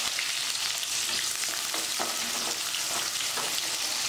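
Sliced onions and curry leaves sizzling steadily in hot oil in a metal kadai, stirred with a wooden spatula that scrapes the pan now and then.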